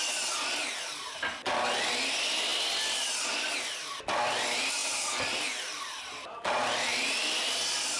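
Hitachi compound miter saw cutting a 2x4, four cuts one after another. Each restarts abruptly, and in each the motor's whine dips and recovers as the blade goes through the wood.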